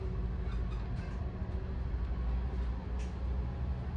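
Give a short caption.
Scania N230UD double-deck bus under way, its diesel engine giving a steady deep drone over road noise.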